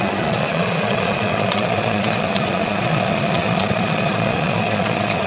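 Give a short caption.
Steady room hum and hiss, like a fan running, with a constant high-pitched whine and a few faint clicks.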